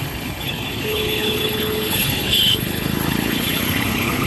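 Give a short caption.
Street traffic noise with vehicle horns honking.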